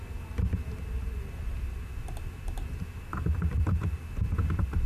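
Typing on a computer keyboard: a single keystroke about half a second in, then a quick run of keystrokes through the second half.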